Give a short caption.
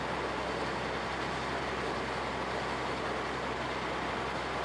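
Heavy tracked excavators' diesel engines running steadily.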